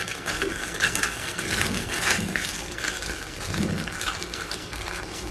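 Clear plastic packaging bag crinkling and rustling as small pump fittings are handled and unwrapped inside it.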